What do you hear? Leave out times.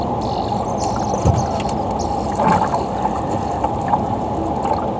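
Gill net being hauled by hand into a small fishing boat: a steady background rush, with a few soft knocks and scattered light clicks and drips as the wet net comes over the side.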